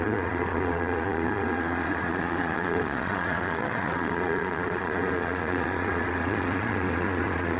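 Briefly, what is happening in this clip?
Putzmeister 24Z concrete pump running while pumping concrete: a loud, steady low engine hum with a few constant whining tones above it.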